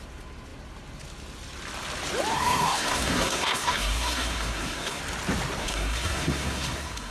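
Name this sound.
birds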